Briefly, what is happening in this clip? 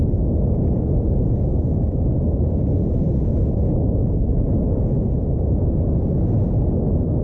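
Heavy wind rumble buffeting a GoPro Hero5 Black's microphone during a fast ski run. A few short hisses of skis scraping the snow break through.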